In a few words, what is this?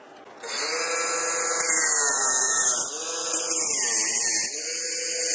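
angle grinder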